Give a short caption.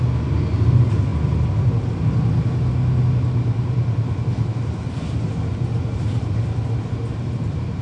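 Cummins ISL9 inline-six diesel of a 2012 NABI 40-SFW transit bus, heard from inside the cabin while running.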